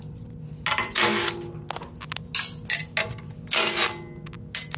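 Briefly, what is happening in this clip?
Milwaukee cordless impact driver run in several short bursts, backing out the 5/16 bolts that hold a small engine's air filter housing, with sharp clicks between the bursts.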